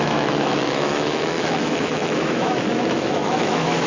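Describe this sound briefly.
Several 150 cc four-stroke underbone race motorcycles running at high revs, the engine pitch rising and falling as they accelerate and shift.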